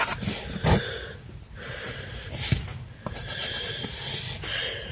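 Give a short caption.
Graphite pencil scratching on paper in short, quick strokes.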